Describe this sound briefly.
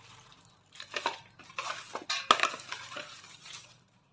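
Kitchen clatter: irregular sharp clinks and knocks of metal pots, basins and utensils.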